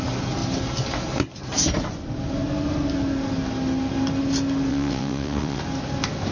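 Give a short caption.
McNeilus rear-loader packer running a compaction cycle: the hydraulics and the truck's engine make a steady whine under load as the sweep and slide panels drag garbage out of the hopper.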